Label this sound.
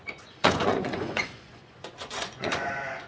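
sheep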